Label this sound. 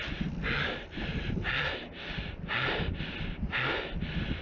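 breathing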